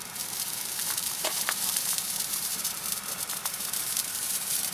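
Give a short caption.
Horse hair sizzling and crackling as it burns onto a hot unglazed raku pot, leaving the dark carbon veining. It comes as two stretches of hiss.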